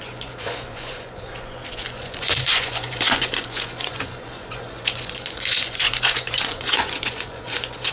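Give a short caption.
Hockey trading cards being handled by hand.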